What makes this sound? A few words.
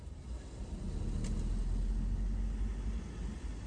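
traffic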